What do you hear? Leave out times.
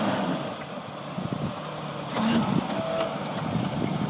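Jeep Cherokee XJ engine labouring up a steep rutted dirt hill.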